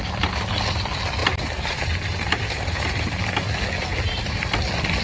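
A steady low mechanical hum with a sharp click about once a second.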